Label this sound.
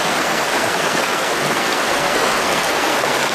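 river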